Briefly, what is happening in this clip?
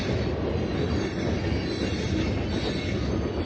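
Freight train of covered hoppers and tank cars rolling past close by: a steady, loud rumble and rattle of steel wheels on the rails.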